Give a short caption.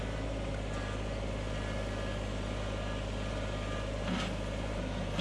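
Compact tractor engine running steadily as it carries a loaded front-loader bucket.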